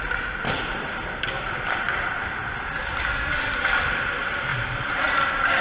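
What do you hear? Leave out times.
Ice hockey rink during practice: a steady hiss of skates and rink noise, broken by a handful of sharp clacks of sticks hitting pucks.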